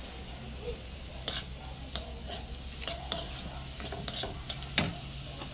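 A plastic spoon stirring meat in a wok, with irregular sharp clicks and scrapes against the pan, the loudest about four and a half seconds in, over a low sizzle of frying.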